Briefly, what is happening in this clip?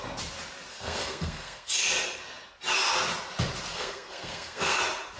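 A man breathing hard under exertion during kettlebell lunges.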